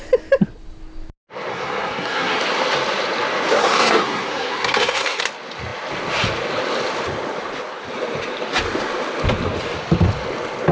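Steady rushing of strong wind and surf, with a few light clicks over it. It starts suddenly about one and a half seconds in, right after a burst of laughing voices.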